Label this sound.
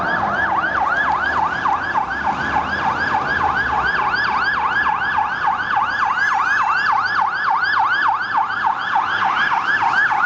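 siren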